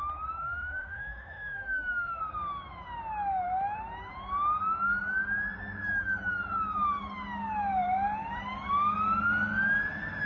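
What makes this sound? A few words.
fire engine siren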